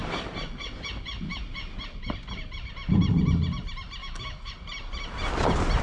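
A wild animal calling: a long run of short, evenly repeated high notes, about five a second. A dull thump comes about three seconds in, and a sharp knock with rustling near the end.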